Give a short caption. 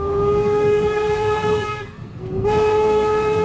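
Strasburg Rail Road No. 475, a 4-8-0 steam locomotive, sounds its steam whistle in two long blasts, a short one and a long one, the grade-crossing signal.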